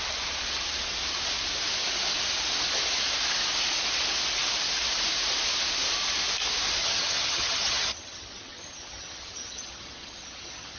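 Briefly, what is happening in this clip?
Steady outdoor hiss of forest ambience with a few faint bird chirps.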